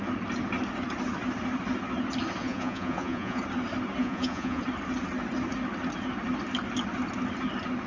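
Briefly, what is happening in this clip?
Eating by hand from a stainless steel plate: fingers mashing and mixing rice and fish against the metal, with soft squishing and scattered small clicks, over a steady low hum.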